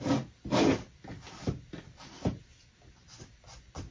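About four short rubbing strokes across a painted collage canvas, as fresh paint is wiped and brushed over; the second stroke is the loudest.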